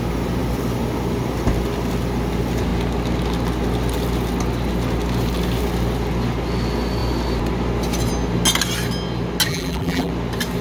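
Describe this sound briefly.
Metal spatulas clinking and tapping on the stainless-steel cold plate of a rolled-ice-cream machine as they chop through dry cereal.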